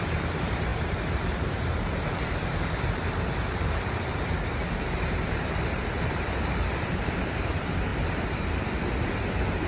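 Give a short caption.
Steady rushing noise of wind buffeting the microphone over the churning wake of a ferry under way, with a constant low rumble underneath.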